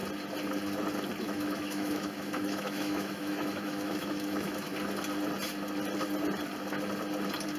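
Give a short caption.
Monsieur Cuisine Connect kitchen robot running its cooking programme at low stirring speed: a steady motor hum, with faint liquid sounds from inside the closed bowl.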